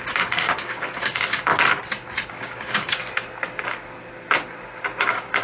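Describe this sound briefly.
Small steel nuts, bolts and washers clicking and clinking irregularly as they are picked out and handled, with one louder clack late on.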